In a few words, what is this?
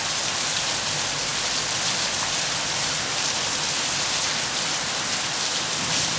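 rain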